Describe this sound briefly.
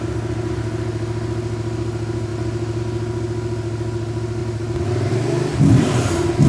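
Yamaha FZ-07's 689 cc parallel-twin on its stock exhaust, cold-started: a short crank.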